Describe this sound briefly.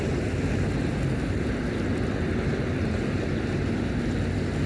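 Steady wind rumbling on the microphone over the wash of small sea waves at the shore.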